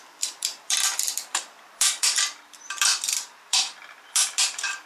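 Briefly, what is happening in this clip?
Click-type torque wrench ratcheting in repeated bursts of quick sharp clicks with short pauses between, as engine bolts are run down and torqued to 20 ft-lb.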